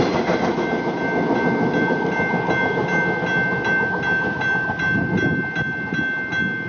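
Railroad grade-crossing bell ringing steadily in even strokes, about two a second, over the fading rumble of the departing Amtrak Cascades Talgo train. The bell cuts off suddenly at the end as the crossing clears.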